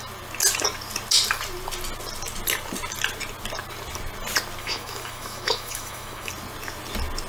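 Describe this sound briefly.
A person chewing food close to the microphone, with scattered sharp clicks from the mouth.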